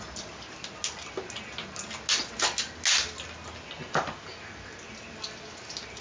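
Boiled snow crab legs being snapped and cracked apart by hand, a handful of sharp, wet cracks with the loudest about three seconds in.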